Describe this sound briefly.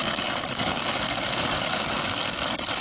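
Thin plastic bag crinkling and rustling continuously as hands work it open and tip raw meatballs out onto a plate.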